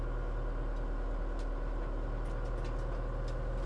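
Tracked excavator's diesel engine running steadily under load, heard from inside the cab as the machine crawls slowly up onto a trailer, with a deep hum and a few faint clicks.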